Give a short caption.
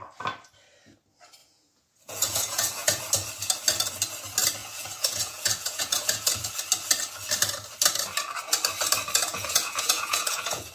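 Wire whisk beating eggs and sugar in a stainless steel pot.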